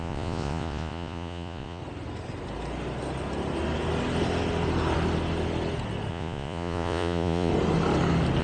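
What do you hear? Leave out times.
Honda Airblade scooter's single-cylinder engine running while riding, its pitch rising and falling as the throttle opens and closes, with wind and road noise.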